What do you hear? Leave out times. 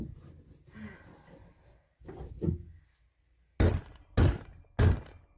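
A steel pry bar being driven down into a saw cut in an OSB plywood floor: a few light knocks and scrapes.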